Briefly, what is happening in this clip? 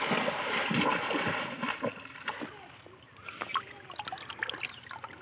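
Shallow water splashing and sloshing as bamboo cone fish traps are pushed down into a flooded field and hands grope inside them for fish.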